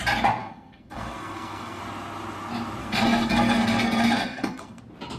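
Electric on-demand espresso grinder running steadily as it grinds a dose, louder for about a second and a half near the middle, after a short loud burst just before it starts.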